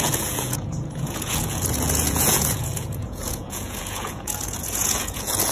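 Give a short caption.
Thin plastic carry bags crinkling and rustling as iced drinks in plastic cups are packed into them.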